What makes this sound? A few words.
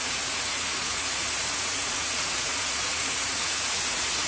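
hiss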